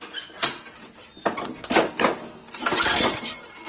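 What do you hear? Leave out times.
Briggs & Stratton 6.0 hp (190 cc) mower engine being pull-started several times after a shot of starting fluid, each pull a short burst of cranking.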